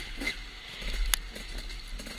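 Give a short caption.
KTM enduro dirt bike engine, heard from the rider's helmet, revving up and down again and again as it is ridden hard along a twisting woods trail. Sharp knocks and clatter from the bike hitting bumps and roots come through over a steady low rumble.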